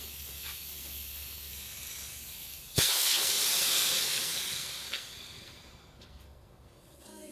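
Sheet-metal squaring shear: a steady low hum, then one sharp bang a little past two and a half seconds in as the blade comes down, followed by a loud hiss that fades over about two seconds.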